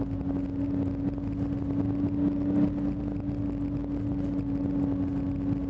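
Engine of a tracked over-snow bandwagon running steadily while driving, heard from inside the cab: an even drone with one strong humming tone.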